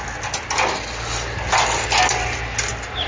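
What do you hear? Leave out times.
Irregular light metallic clinks and knocks from a metal hood rack's aluminium slats and steel bar being handled.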